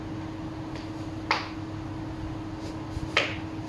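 Two sharp clicks about two seconds apart, with a few fainter ticks around them, over a steady low hum.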